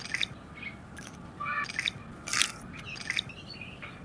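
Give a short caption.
Water splashing and dripping as house sparrows bathe in a shallow puddle: short, sharp splashes at irregular intervals, some in quick clusters, over a faint steady hiss.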